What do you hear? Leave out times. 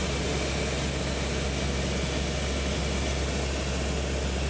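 Aircraft engine drone: a steady, unchanging low hum with a constant hiss above it.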